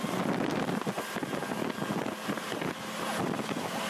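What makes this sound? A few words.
fire truck siren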